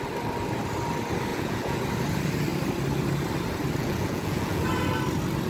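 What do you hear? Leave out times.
Busy street traffic heard from a moving motorcycle: a steady mix of motorcycle and car engines and road noise.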